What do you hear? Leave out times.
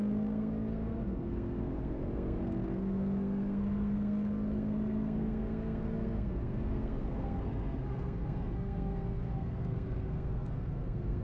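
VW Golf GTI TCR's turbocharged four-cylinder engine under track driving.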